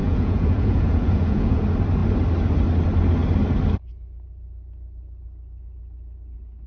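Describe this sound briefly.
Car on the move: loud, steady road and wind rumble, heaviest in the low end.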